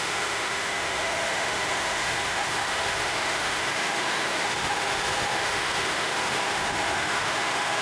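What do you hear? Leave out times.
Makita electric chainsaw cutting through the top of a wooden post.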